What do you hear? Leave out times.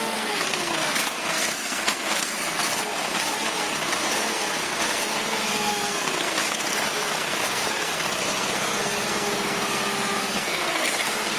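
Case lawn tractor's 20 HP Onan twin-cylinder engine running on a prime of gas poured down the carburetor.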